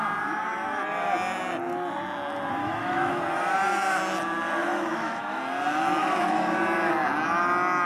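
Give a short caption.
A large herd of Hereford calves bawling at weaning: a continuous chorus of many overlapping moos.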